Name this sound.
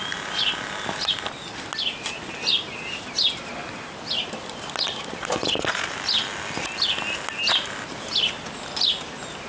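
bird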